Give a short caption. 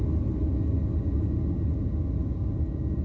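Airliner's jet engines spooling up to takeoff thrust.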